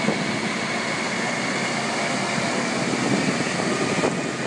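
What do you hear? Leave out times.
Kenworth semi-trucks' diesel engines running as the trucks roll slowly past one after another, with horn toots sounding over the engine noise.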